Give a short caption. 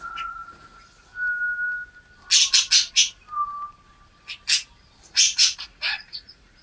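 Pet budgerigars chirping in a cage.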